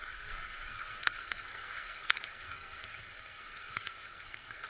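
Fast, flooded river current rushing around a kayak, running high at about 4000 cfs after a storm. Scattered sharp splashes and drips ride on top, with a dull bump about half a second in.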